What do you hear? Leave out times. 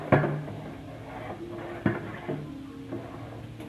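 Metal pole stirring soapy water in a plastic tub and knocking against the tub.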